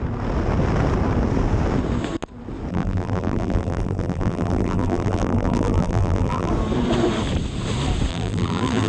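Racing stand-up jet ski's engine running hard through rough water, buried in heavy wind buffeting on the microphone and the hiss of spray off the hull. The sound dips sharply for a moment about two seconds in.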